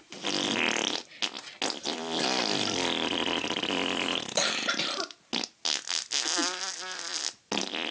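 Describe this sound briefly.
Fart noises.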